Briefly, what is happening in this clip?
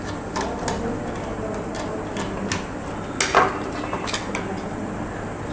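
Scattered small clicks and light knocks as a cut length of wire is handled and fitted to the switch terminals of a wooden switchboard box, over a steady background hum.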